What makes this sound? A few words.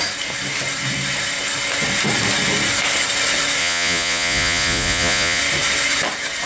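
drill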